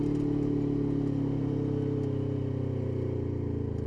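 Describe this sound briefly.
Polaris RZR XP 1000 side-by-side engine running at a steady pitch under way.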